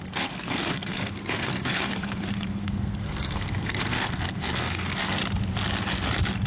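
Thin plastic bags crinkling and rustling in irregular crackly bursts as they are wrapped around a smartphone by hand. A steady low hum runs underneath, and there are a few dull handling thumps near the end.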